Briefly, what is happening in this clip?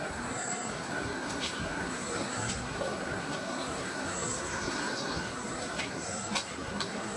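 Steady running of idling engines at a boat ramp.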